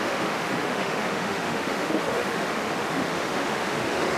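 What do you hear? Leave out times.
Whitewater river rapids rushing steadily over boulders and a fallen log, a close, continuous wash of fast water.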